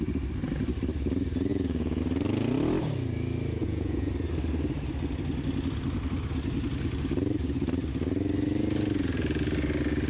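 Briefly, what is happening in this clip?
Sport quad (ATV) engine heard from on board, revving up and down as it pulls away and accelerates.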